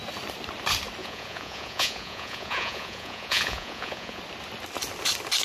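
Three sharp strikes, irregularly spaced about a second or more apart, then a quick run of crackling and crunching from dry bamboo leaves and husks underfoot near the end.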